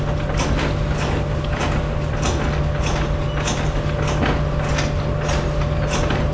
Stau/Hunte, Oldenburg - animal food factory at night
Oldenburg, river Hunter, Agravis food factory, conveyer belt and drone at night
(Sony PCM D50, DPA4060)
Oldenburg, Germany, 15 September 2016, 00:45